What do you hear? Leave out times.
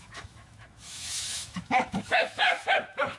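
Shiba Inu barking in quick bouts of short calls, with a push broom's bristles swishing across concrete between the bouts.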